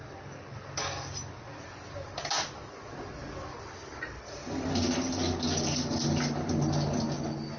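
Two knocks, the second a sharp clack, as the knife is set down on a plastic cutting board. Then a kitchen tap runs into a stainless steel sink for about three seconds, splashing over hands being rinsed, and is turned off.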